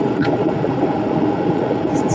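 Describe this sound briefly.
Small metal tools and parts being handled on a workbench during laptop jack soldering.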